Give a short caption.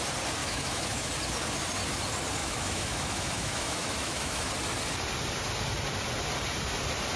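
Waterfall rushing steadily.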